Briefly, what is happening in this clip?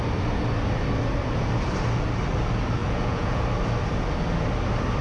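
Loud, steady machinery din of a container ship's engine room: a deep hum under an even hiss.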